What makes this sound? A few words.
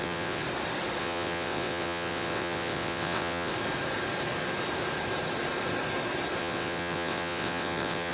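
traffic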